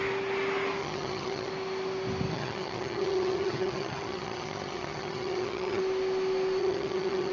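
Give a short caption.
Canister vacuum cleaner running steadily with a constant hum.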